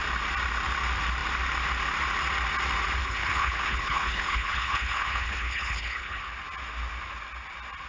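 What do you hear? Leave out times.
Go-kart engine running at racing speed, its pitch rising and falling through the lap, under heavy wind rumble on the microphone.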